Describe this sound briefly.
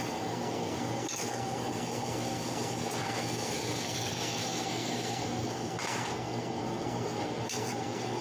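Chicken pieces sizzling in a frying pan as they are stirred, with several sharp clinks of the metal utensil against the pan.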